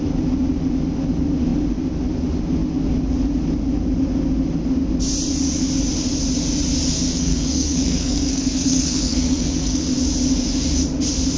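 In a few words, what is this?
spray gun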